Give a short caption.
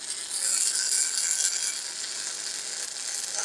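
A robotic arc-welding torch welding a seam.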